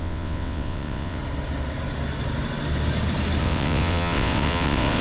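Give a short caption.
Heavy diesel concrete mixer trucks driving past, an engine rising in pitch in steps as it pulls away through the gears, with a louder close pass a little after the midpoint.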